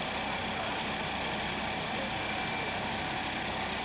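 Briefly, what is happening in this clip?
London's Air Ambulance MD 902 Explorer helicopter running on the ground with its rotor turning, ready for take-off. Its turbines give a steady high whine over a loud, even rush of rotor and engine noise.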